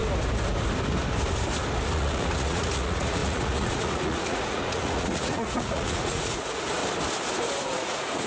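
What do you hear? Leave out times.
Inside a moving passenger train carriage: a steady low rumble with rattling.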